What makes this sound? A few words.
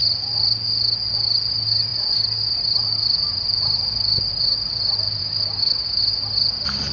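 cricket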